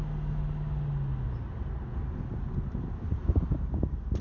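Mercedes-Benz C55 AMG's 5.4-litre V8 heard from inside the moving car: a steady low engine hum that dips slightly in pitch and fades out after about a second and a half. A low road rumble runs under it, with a few short knocks near the end.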